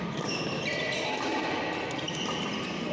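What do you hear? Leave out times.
Badminton play on a hall court: shoes squeaking on the court mat, with a couple of sharp racket-and-shuttlecock hits, echoing in the large hall.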